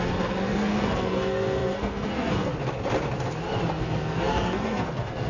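Volkswagen rally car's engine heard from inside the cabin at speed on gravel. The engine note drops briefly about halfway through, then rises again as the car accelerates, over a steady noise of tyres on loose gravel with a few sharp ticks of stones.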